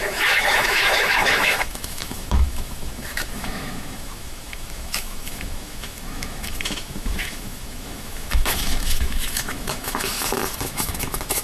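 Paper and card handled at a craft table: a rustle as glue is squeezed onto a die-cut paper label, a knock about two seconds in, then rubbing and crinkling as the label is pressed down onto a paper envelope, with scattered light clicks.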